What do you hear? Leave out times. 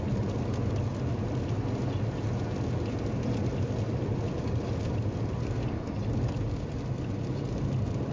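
Steady tyre and road rumble inside a car's cabin as it drives a wet highway in heavy rain, with rain noise on the car.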